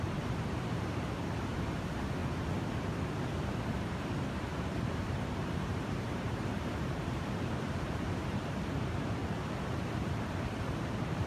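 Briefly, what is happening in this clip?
Steady rushing of flowing water, loud and even, with no breaks.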